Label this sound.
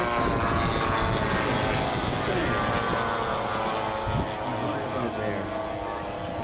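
model aircraft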